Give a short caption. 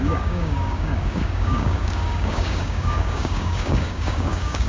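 Outdoor winter ambience: a low, steady rumble of wind and handling noise on a phone microphone, with a vehicle's reversing beeper repeating a short high beep over and over. Boots tread through deep snow, and faint voices come and go.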